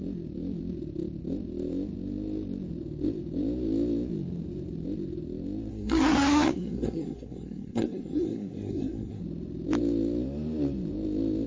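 Dirt bike engine revving up and down as the bike picks its way along a rough trail. A brief loud burst of noise comes about five and a half seconds in, and there are a few sharp knocks later.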